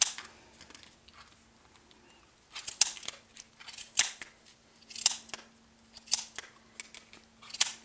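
Sharp scissors snipping through the wrapped loops of chunky yarn on a plastic pom-pom maker: one cut just after the start, then after a short pause a snip or two about every second. A faint steady hum runs underneath.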